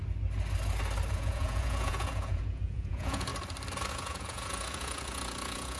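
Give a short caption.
Corded reciprocating saw cutting through a steel truck front spindle, trimming the factory spindle so the new brake caliper bracket will bolt on. The blade's rapid strokes chatter steadily.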